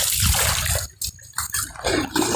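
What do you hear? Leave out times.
Water splashing and sloshing in a shallow fish pond that is being drained, with a few short breaks.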